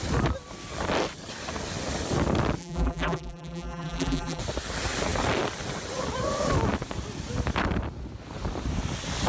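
Rushing wind on the phone microphone and the hiss and scrape of a snow tube sliding fast down an icy tubing lane, jolted by several sharp bumps along the way.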